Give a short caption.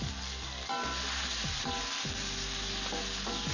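Metal spatula scraping and knocking against an aluminium wok while a chilli-and-spice paste with aromatic leaves sizzles in hot oil.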